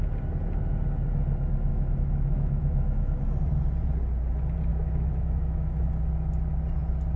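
Scania truck's diesel engine running, heard from inside the cab as a steady low rumble.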